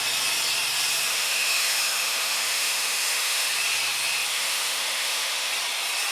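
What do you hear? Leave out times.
Handheld circular saw cutting through a sheet of plywood.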